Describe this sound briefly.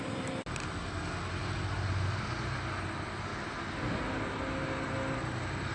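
Diesel engine of heavy earthmoving machinery running steadily under load, its note shifting a few times.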